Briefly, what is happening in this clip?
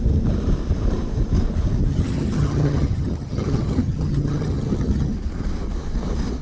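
Wind buffeting the camera microphone during a fast toboggan descent, mixed with the steady hiss and scrape of the sled's metal runners on packed snow. Scattered short knocks and rattles come from the sled going over bumps.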